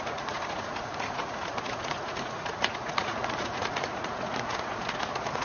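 Rain falling steadily, with scattered drops tapping sharply close by.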